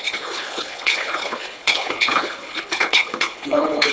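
A metal spoon stirring chicken in masala in a steel pot, with about seven sharp knocks and scrapes against the pot's sides. The frying masala sizzles steadily underneath.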